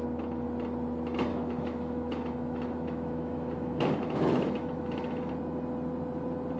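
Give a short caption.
Bus engine and drivetrain running at road speed, heard from inside the passenger cabin.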